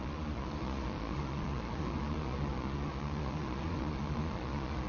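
A steady low mechanical hum with a fast, even pulse, unchanging throughout.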